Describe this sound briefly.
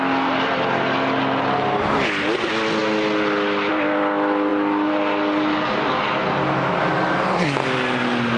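Porsche sports cars' engines running on a race circuit.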